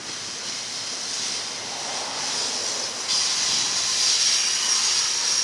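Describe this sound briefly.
Double-stack intermodal train's wheels squealing against the rails as the cars round the curves, over the steady rolling noise of the train.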